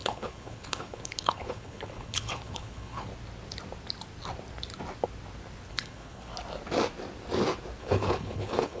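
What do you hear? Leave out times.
Crunchy crackers being bitten and chewed.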